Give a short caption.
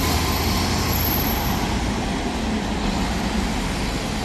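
Electric tram running on street track: wheel-on-rail rumble with a motor whine that rises slowly in pitch as the tram accelerates.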